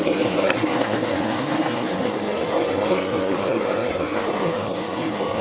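Vacuum suction unit running steadily with a constant whine, pulling pickled carrots and brine out of a pickling tank through a suction hose.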